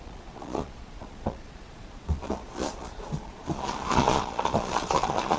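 Crinkling and rustling of packing paper and cardboard as hands rummage inside a shipping box, with scattered light knocks. The handling gets busier about three and a half seconds in.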